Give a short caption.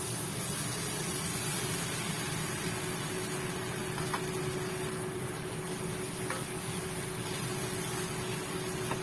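Sliced onion sizzling in hot oil in a wok, stirred with chopsticks.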